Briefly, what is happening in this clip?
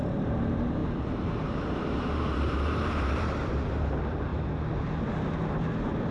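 LML NV Vespa scooter's two-stroke engine running at low riding speed, heard with road and wind noise.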